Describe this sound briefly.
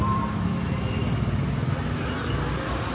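Small motor scooter engines running as scooters ride past close by one after another in a narrow alley, a low engine hum that shifts in pitch as they pass.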